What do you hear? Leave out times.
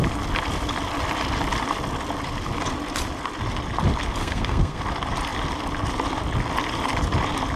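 Mountain bike riding fast over a dirt forest trail: continuous tyre rumble with the bike rattling and knocking over bumps, and wind buffeting the microphone.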